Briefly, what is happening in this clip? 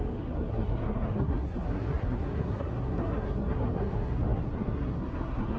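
Loud, steady wind buffeting the microphone of a bicycle moving at speed on a road.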